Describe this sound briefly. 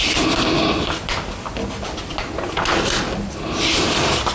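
Paper pages of an old bound register being turned and handled by hand: several soft rustles and swishes with small paper clicks.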